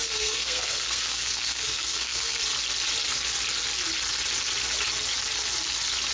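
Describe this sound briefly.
Marinated shrimp frying in hot oil in a pan, a steady, loud sizzle as the pieces turn brown.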